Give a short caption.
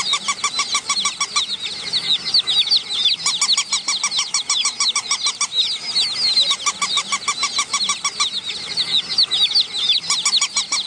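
A crowd of domestic chicken chicks peeping without pause, many shrill, downward-sliding cheeps overlapping one another.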